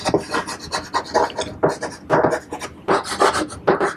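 Chalk writing on a chalkboard: a quick, irregular run of short scratching strokes as letters are written.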